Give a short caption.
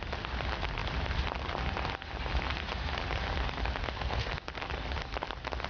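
Steady rain pattering.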